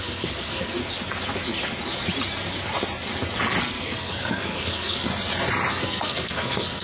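Hoofbeats of a ridden horse moving over the sand footing of an arena, with two louder noisy sounds about three and five and a half seconds in.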